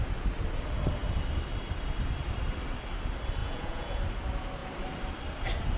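Steady low rumble of background noise, with no speech over it.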